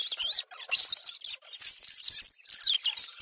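A spatula scraping and clicking across a stone tabletop as it sweeps paper play money into a cardboard box, with rustling paper and high, wavering squeaks from the scraping.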